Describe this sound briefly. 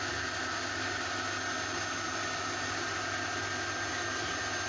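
Steady background hum and hiss, with a few faint constant tones and no change in level.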